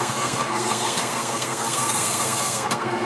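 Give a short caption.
An engine or motor running steadily, its tone shifting at a few points.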